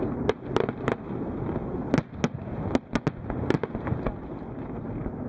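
Aerial fireworks shells bursting in quick succession: a run of sharp bangs and crackles over a continuous rumble, the bangs thinning out near the end.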